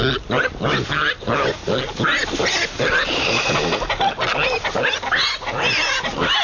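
Kunekune piglets squealing in a rapid, unbroken run of short, shrill cries: the distress squeals of piglets being grabbed and handled.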